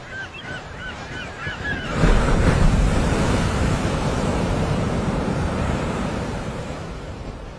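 A quick run of short, high, yelping bird calls for about the first two seconds. Then a loud rush of wind buffeting the microphone of a camera carried in flight swells about two seconds in and slowly dies away.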